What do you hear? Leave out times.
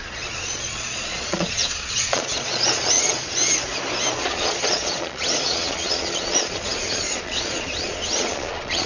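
Electric RC monster truck motor whining, its pitch rising and falling again and again as the truck accelerates and lets off during a freestyle run. A few sharp knocks are mixed in, typical of the truck landing from jumps.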